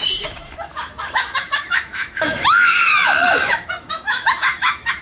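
Laughter in quick, repeated bursts, with a short falling whistle near the start and a high squeal that rises and falls about halfway through.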